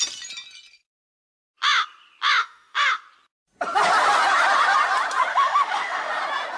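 Three short crow-like caws, each falling in pitch, about half a second apart, followed by a burst of crowd laughter lasting about three seconds that tapers off. Before them, the tail of a shattering crash fades out in the first second.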